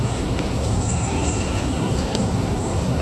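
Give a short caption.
Forest ambience over a steady low background rumble.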